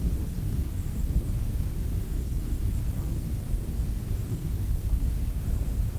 At the entrance to Grass Lake Sanctuary there is a large rock with the street address inscribed on it. These are sounds heard while sitting beside the rock. Birds, bugs and the occasional passing car.
WLD, phonography, Grass Lake Sanctuary